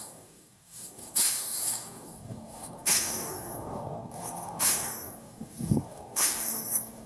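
Wooden hand flail beating a pile of dry pods and stalks on a plastic tarp, threshing by hand: five sharp cracks, about one every one and a half seconds, each followed by a short dry rustle.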